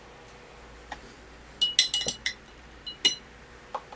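Light clinks of a paintbrush knocking against a water jar, with a brief ringing tone: a quick flurry of several about two seconds in, then two more a moment later, against near silence.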